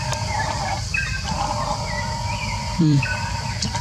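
Outdoor ambience with birds chirping, and one short, loud low-pitched call about three seconds in.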